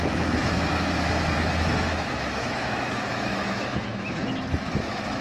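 Tatra dump truck's diesel engine running as the truck drives and tilts across an uneven gravel slope; a steady drone whose note changes about halfway through, over a steady hiss.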